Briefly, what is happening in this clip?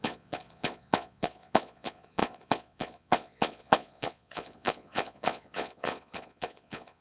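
Wooden pestle pounding red chilies and garlic in a wooden mortar.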